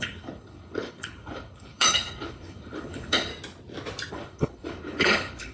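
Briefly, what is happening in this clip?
Chopsticks and dishes clinking and tapping on plates and bowls during a meal, with chewing between. The clinks come scattered and irregular.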